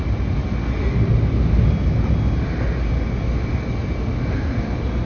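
Steady rumble of electric suburban trains around a rail yard, with a faint steady high whine over it.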